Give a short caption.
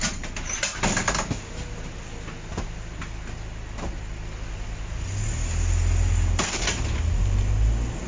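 Moving road vehicle heard from inside the cabin: a steady low engine and road rumble.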